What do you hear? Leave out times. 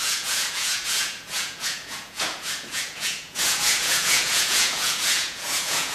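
Paintbrush scrubbing burnt sienna oil paint across a stretched canvas in quick back-and-forth strokes, a continuous scratchy rasp with a couple of brief pauses.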